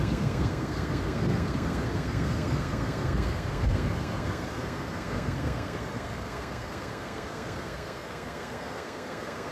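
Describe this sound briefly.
Steady rain with rolling thunder.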